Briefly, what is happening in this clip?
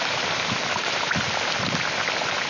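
Battered chicken pakora pieces deep-frying in hot oil: a steady sizzle with many small crackles and pops.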